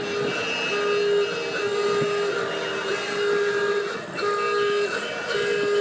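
A horn honked in a regular series of one-pitch blasts, each a little under a second long, about one a second, over crowd noise.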